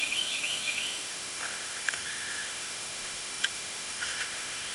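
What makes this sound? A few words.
bird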